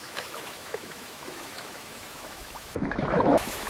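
Kayak paddle splashing and water lapping over a steady wash of wind and water noise. A brief, louder burst comes about three seconds in.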